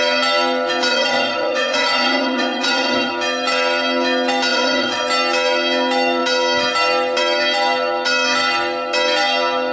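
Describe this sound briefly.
Church bells ringing in a steady peal.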